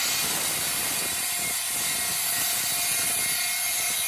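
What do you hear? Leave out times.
Homemade 12-volt table saw, its blade driven by an electric car power-steering motor, running with a steady whine while cutting through a hardwood board.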